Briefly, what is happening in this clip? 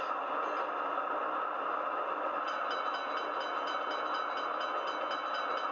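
Sound module of a Piko V36 G-scale model diesel locomotive playing through its small loudspeaker: the diesel engine idles steadily.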